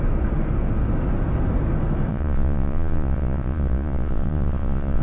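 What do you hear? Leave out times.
Car driving at a steady pace, a continuous low rumble of road and engine noise that does not change.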